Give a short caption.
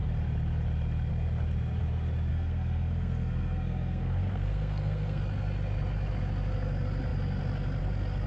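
Off-road vehicle's engine idling, heard from inside the cabin.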